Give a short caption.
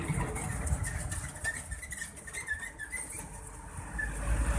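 Outdoor ambience with scattered clicks and small bird chirps.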